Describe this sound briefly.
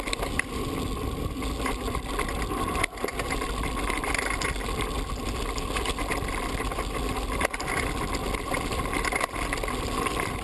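Mountain bike riding fast over a rough, stony lane, picked up by a GoPro on the bike or rider: a steady rumble of wind on the microphone and tyres on gravel, with rattles and knocks from the bike over the stones.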